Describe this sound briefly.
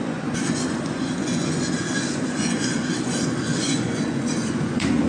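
Metal offset spatula scraping and spreading thick cream over a cake on a stainless cake turntable.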